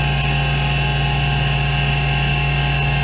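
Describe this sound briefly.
Rodime RO252 10 MB hard drive spinning at 3600 rpm while its stepper-driven band actuator seeks track after track in a seek-time test, making a steady mechanical hum.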